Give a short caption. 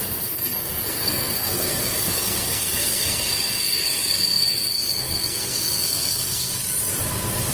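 Covered hopper cars of a freight sand train rolling past steadily, with intermittent high-pitched wheel squeal from the passing wheels.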